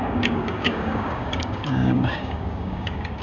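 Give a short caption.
Car door latch and hinge mechanism creaking, with irregular sharp clicks, as the door is worked by hand.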